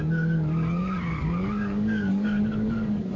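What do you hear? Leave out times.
Opel Astra GSi's engine revving up and dropping back through the gears as it is driven hard around a tight circuit, heard from inside the car. Tyres squeal again and again through the corners.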